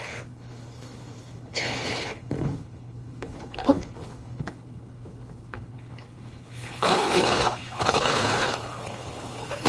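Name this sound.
balloon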